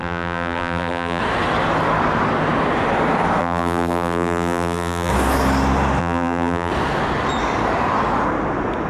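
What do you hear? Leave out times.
Road traffic passing, its hiss swelling as vehicles go by.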